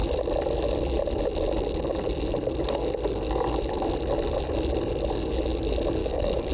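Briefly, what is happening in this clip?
Road bike riding noise picked up by a handlebar-mounted camera: a steady rumble and rush of tyres, road vibration and wind on the microphone, with a few small knocks from bumps in the road.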